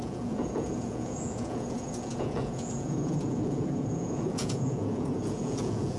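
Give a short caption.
A 783 series electric multiple unit running at speed, heard from inside the front car: a steady hum under a rumble of wheels on rail, with irregular clicks as the wheels pass rail joints.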